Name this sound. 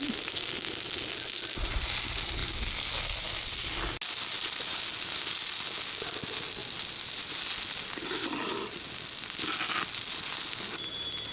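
frying food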